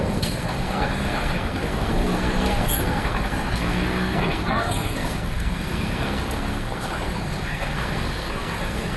Sec., Xinren Rd., Dali Dist., Taichung City - Traditional market area
traditional market, traffic sound, vendors peddling, Binaural recordings, Sony PCM D100+ Soundman OKM II